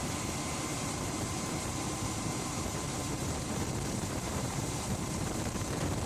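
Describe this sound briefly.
Gas turbine engine of a Rover Jet 1 recreation running at speed, heard from the open cockpit: a steady jet-like rush with a whine that sinks slightly.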